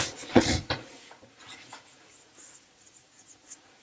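Handling noise: scratchy rubbing and rustling close to the microphone, a few louder scrapes in the first second, then faint scattered scuffs.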